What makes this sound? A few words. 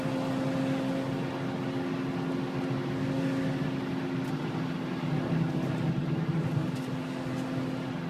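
car engine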